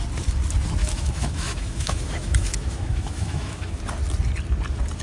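Boston terrier biting off and chewing grass: irregular crisp crunches and snaps as the blades tear.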